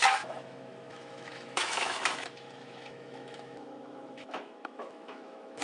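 Tortilla chips poured from a crinkly bag into a metal loaf pan: two short bursts of rustling and rattling, about half a second and one and a half seconds in, over a faint steady hum.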